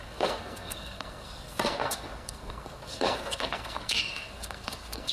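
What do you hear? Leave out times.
Tennis rally on a hard court.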